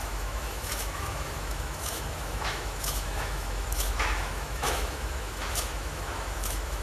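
Beef simmering in sauce in a steel wok over a gas flame: the liquid bubbles, with irregular short pops and crackles every half second or so over a steady low hum.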